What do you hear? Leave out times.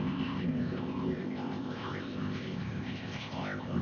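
Racing powerboat's engines running at high speed, a loud steady drone that holds its pitch.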